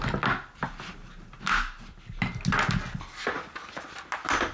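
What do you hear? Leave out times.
A run of irregular clicks, knocks and scrapes from hard objects being handled and set down.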